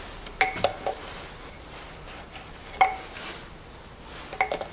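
A handful of sharp metallic clinks, each ringing briefly at the same pitch: three quick ones about half a second in, one near the middle and three more near the end, as parts are fitted into the oil filter housing.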